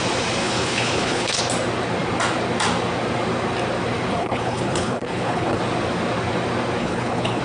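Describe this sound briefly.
Steady low hum of laboratory room noise, with a few sharp, light clicks of plastic labware being handled during pipetting.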